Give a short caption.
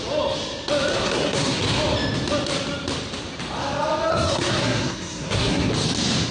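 Gloved punches and kicks landing on Thai pads: a run of sharp thuds and smacks at irregular intervals, with short vocal calls in between.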